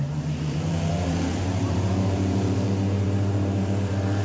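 A large vehicle's engine running close by: a steady low drone that dips slightly in pitch at the start and then holds, with a rushing hiss over it that swells through the middle.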